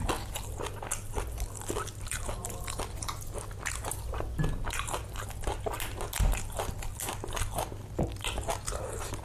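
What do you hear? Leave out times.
A person eating spicy prawns by hand close to the microphone: steady chewing, crunching and wet biting and sucking.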